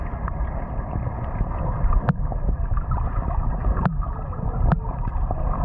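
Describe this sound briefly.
Muffled underwater sound from a camera below the surface: a steady wash of water with scattered sharp clicks and pops.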